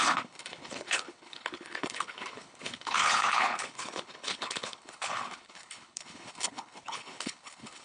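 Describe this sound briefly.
Clicks, clanks and knocks of the metal parts of a Charnwood 10x7 planer thicknesser being handled as its jointer tables are lifted and its chip hood and dust hose are swung into place for thicknessing. There are two longer scraping noises.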